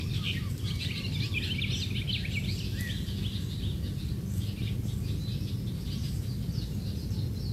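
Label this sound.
birds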